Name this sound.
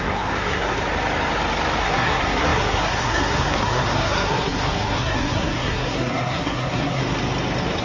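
truck engine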